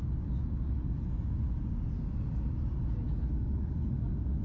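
Cabin noise of a Southwest Airlines Boeing 737 on its descent: a steady, deep rumble from the engines and the air rushing past the fuselage, heard from a window seat.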